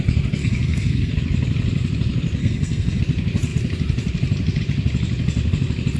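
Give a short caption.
Steady low drone of an unseen motor.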